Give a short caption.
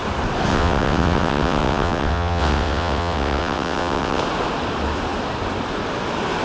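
Small sea waves washing up on a sandy beach, swelling and easing in a steady hiss, with wind rumbling on the microphone.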